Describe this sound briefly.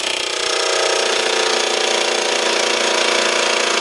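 Gear cutter on a lathe-mounted milling spindle cutting teeth into a change gear blank.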